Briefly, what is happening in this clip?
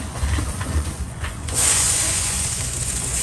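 Hissing sizzle as wet dough-wrapped lamb ribs are pressed against the hot clay wall of a tandoor.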